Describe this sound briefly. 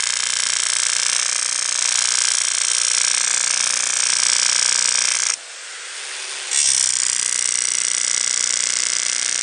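Electric jack hammer fitted with a shovel blade, running and driving the blade into soil and roots.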